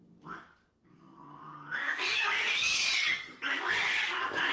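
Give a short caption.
Cat yowling.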